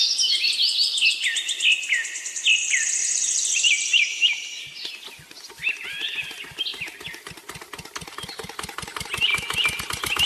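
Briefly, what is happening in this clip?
Single-cylinder diesel water-pump engine cranked to a start.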